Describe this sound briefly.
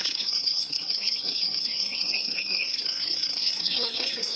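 A steady, high cricket trill runs throughout, with small birds chirping and twittering over it.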